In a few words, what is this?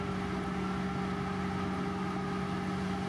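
construction machinery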